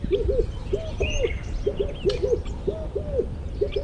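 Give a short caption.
Owl hooting: short hoots in quick runs of two or three, repeated over and over at an even pace. Smaller birds chirp and trill at a much higher pitch behind it.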